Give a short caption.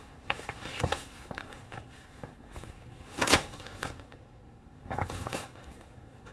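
Vintage-paper pages of a handmade layered junk journal being turned and handled by hand: irregular paper rustles and crinkles with a few sharper page flips.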